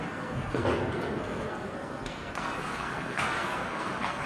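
Ice hockey game on a rink: a steady noise of skates and play on the ice, with a few sharp knocks of sticks and puck, the loudest near the end.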